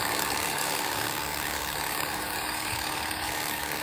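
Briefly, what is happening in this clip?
A machine starts up abruptly and runs steadily, giving an even hiss-like noise over a faint low hum.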